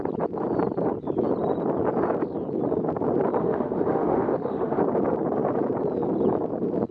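Wind buffeting the microphone, loud and continuous, with faint, high, short bird notes repeating through it.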